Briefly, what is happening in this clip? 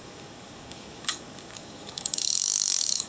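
A 1970s Daiwa Silver 1300C fixed-spool spinning reel worked by hand.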